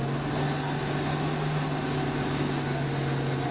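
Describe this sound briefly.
A loaded truck's diesel engine running hard, with a steady low drone, as the truck labours with its rear wheels sunk in a deep rut of soft mud.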